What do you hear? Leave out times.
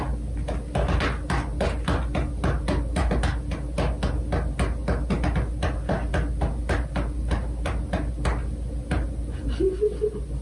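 A hand patting a cat's back and rump over and over, a quick irregular run of soft pats with short pauses.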